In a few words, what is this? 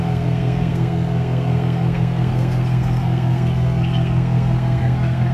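songbird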